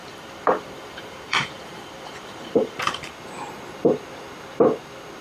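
About six short, sharp clicks and taps at irregular intervals, from hands handling a blue hackle feather and small tools at a fly-tying bench.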